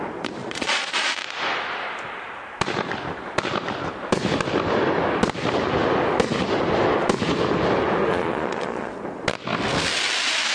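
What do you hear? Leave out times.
500 g, 26-shot consumer fireworks cake (Tarzan's Fight) firing.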